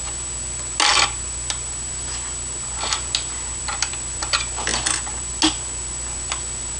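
Hard plastic toy-blaster parts clicking and knocking as they are handled and fitted together: one sharp click about a second in, a run of lighter ticks in the middle, and another sharp click later on.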